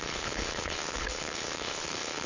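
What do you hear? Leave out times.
Steady hiss with a thin high whine over it, the recording noise of a helmet-mounted camera.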